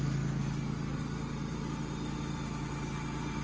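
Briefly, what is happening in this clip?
Wood-Mizer portable band sawmill running, its engine steady while the band blade cuts along a pine log.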